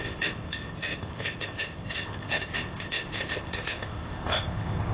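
Irregular metallic clicks and clinks of a small wrench working the valve-stem nut loose on a scooter's rear rim, about three or four a second, with a longer scrape about four and a half seconds in.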